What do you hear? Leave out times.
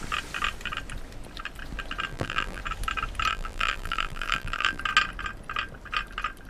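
A cat eating at close range.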